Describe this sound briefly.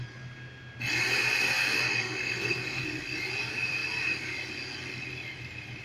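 Bosch electric power tool running with a high whine.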